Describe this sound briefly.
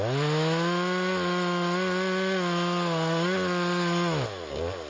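Stihl MS 180 C two-stroke chainsaw at full throttle, cutting into a standing tree trunk. Its engine note dips and climbs back several times as the throttle is eased and opened again.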